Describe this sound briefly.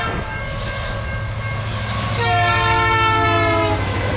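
Freight train's diesel locomotive sounding its multi-note horn.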